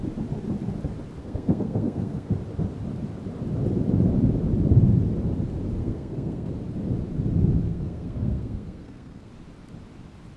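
Distant thunder: low, rolling rumbles that swell and ebb, with a long swell in the middle and another a little later, dying away near the end.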